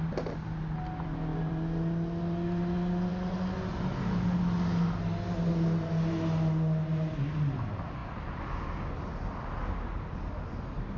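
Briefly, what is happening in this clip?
City traffic: motor vehicles running and passing.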